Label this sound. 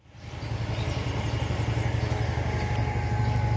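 bus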